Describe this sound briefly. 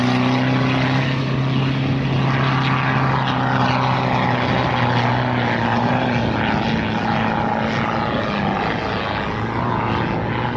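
Toyota Hilux pickup's engine revving hard under load as it drives off through soft sand toward a dune.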